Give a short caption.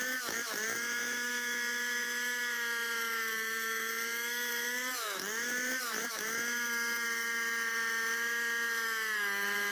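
Two-stroke Stihl chainsaw running at high revs under load as it rips lengthwise through a squared log in a freehand milling cut.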